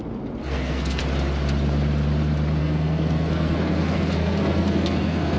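Steady low drone of a truck cab for under a second, then an off-road Jeep's engine running steadily as it drives a dirt trail, with a constant rushing of tyre and wind noise.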